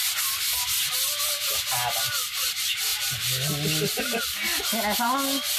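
Paintbrush bristles scrubbing finish onto a wooden door in quick back-and-forth strokes, a scratchy rubbing about four strokes a second. Faint voices sound behind it partway through.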